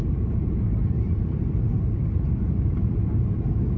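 Steady low rumble inside the cabin of a Boeing 737-800: its CFM56 jet engines and the airflow over the fuselage, heard from a window seat.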